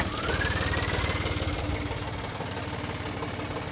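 An engine running close by: a whine rises in pitch over the first second and a half and then holds steady over an even, low firing rumble.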